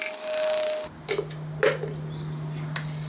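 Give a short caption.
Engine oil poured from a plastic measuring jug through a funnel into a Briggs & Stratton mower engine's filler.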